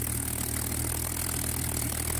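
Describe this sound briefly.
Rolls-Royce Griffon V12 aero engine running on the ground at low speed, the propeller turning.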